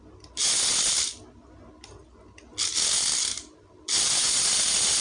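Small electric drive motor and plastic gears of a vintage 1:24 one-channel radio-control toy car whirring in three bursts as the remote's button is pressed, the third the longest. It is running again now that its rusted battery terminals have been scraped clean.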